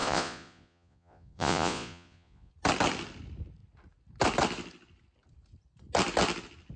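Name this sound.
handgun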